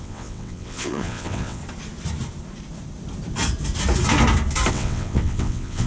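Handling noises from a partly lowered fuel tank on a 2003 Chevy Suburban as it is pushed and tugged by hand from underneath: rubbing, scraping and dull knocks against its fittings while it is still caught on a hose. They come in uneven clusters, loudest about three and a half to four and a half seconds in.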